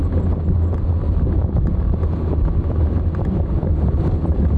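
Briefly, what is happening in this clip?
Nissan Skyline DR30 RS Turbo's FJ20ET turbocharged inline-four running under way, a steady drone whose pitch shifts up and down several times with the throttle and gear changes, over road noise.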